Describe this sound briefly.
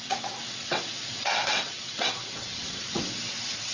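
Slices of marinated pork belly sizzling in melted butter in a frying pan.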